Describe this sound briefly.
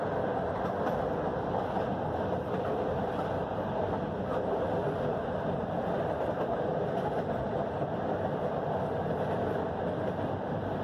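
Train running along the line, heard from inside the carriage as a steady rumble of wheels and running gear.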